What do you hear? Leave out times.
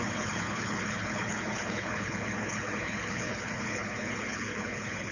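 Shantui crawler bulldozer's diesel engine running steadily while the machine works and moves in mud. It fades slightly as the dozer backs away.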